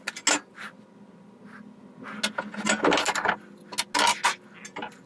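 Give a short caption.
A brass-backed crosscut backsaw cutting across a softwood board held in a bench vise. It comes in several spells of rapid, even strokes.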